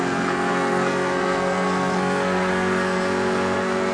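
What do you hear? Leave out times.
Hill-climb race car engine at high revs.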